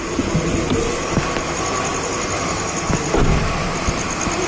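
A car door being opened and shut, the shut a single heavy thump about three and a half seconds in, with a few small clicks before it, over a steady low hum.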